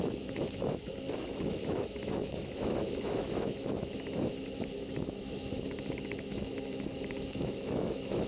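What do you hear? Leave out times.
Sea-Doo personal watercraft engine running steadily under way, with frequent irregular thumps throughout.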